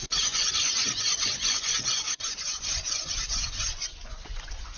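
A steel cleaver being sharpened on a wet stone, its blade stroked quickly back and forth in a run of rasping strokes that fade near the end.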